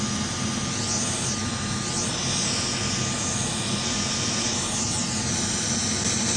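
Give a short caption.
Hot air rework station blowing with a steady hiss over a low hum, while a chip is positioned with tweezers for soldering.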